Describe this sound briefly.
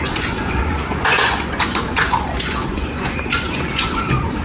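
Knives and forks clinking and scraping against plates as people cut and eat chicken: many short, irregular clicks throughout.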